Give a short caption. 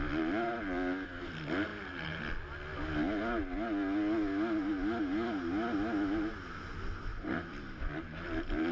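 Motocross bike engine at race pace, the note rising and falling over and over as the throttle is opened and shut, with short drops where it comes off the power. Wind rushes steadily over the helmet-mounted microphone.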